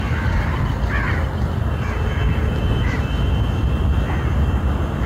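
Crows cawing, short harsh calls about once a second, over a steady low rumble.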